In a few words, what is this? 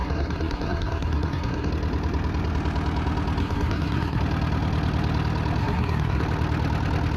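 tractor engine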